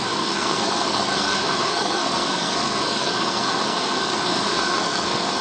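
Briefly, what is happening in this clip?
Pressure washer running steadily.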